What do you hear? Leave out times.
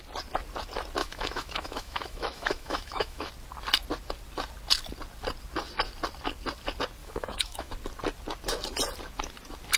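Close-miked chewing of soft, glazed braised pork belly: a steady run of wet mouth clicks and smacks, with a few louder bites and slurps now and then.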